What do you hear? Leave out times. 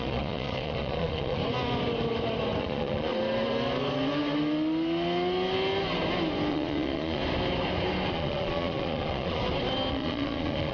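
Engine of a vehicle driven hard on a race track, its pitch rising under acceleration and falling as it slows for corners.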